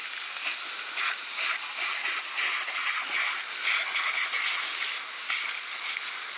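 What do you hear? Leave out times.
Garden hose spraying water onto wet gravel, a steady hiss broken by irregular splashes and slaps as two dogs bite and snap at the jet.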